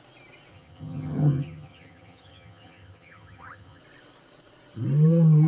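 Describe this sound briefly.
Male lion roaring.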